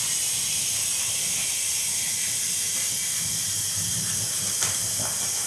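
A steady, even hiss that drops away near the end, with a few faint light clicks in its last couple of seconds.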